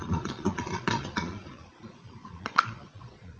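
Draw balls clicking against each other and against a glass bowl as a hand stirs them: a quick, irregular run of light clicks, then one sharper click near the end.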